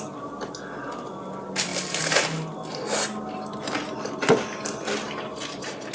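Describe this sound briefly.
Someone eating a jam-topped crumpet: soft bites and chewing, with small clicks and knocks of handling at the plate.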